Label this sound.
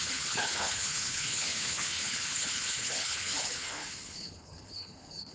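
cricket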